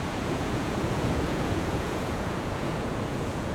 Koto island, Taiwan - sound of the waves
sound of the waves
Zoom H6 + Rode NT4
Lanyu Township, Taitung County, Taiwan, 29 October 2014, 11:55